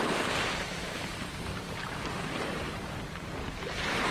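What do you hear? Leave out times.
Sea waves breaking and washing up a sandy beach.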